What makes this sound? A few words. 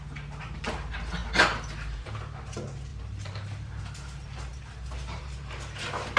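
dog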